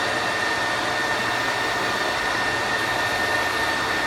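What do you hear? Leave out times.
Cooling fan in a CNC stepper-driver control enclosure running, a steady whir with a constant whine in it.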